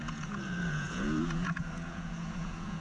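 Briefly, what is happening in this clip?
Single-cylinder four-stroke engine of a 2014 Honda CRF 250 motocross bike, close to the helmet microphone, revving up and down again and again under hard acceleration and backing off between corners.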